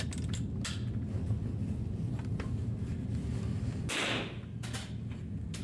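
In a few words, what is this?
rifle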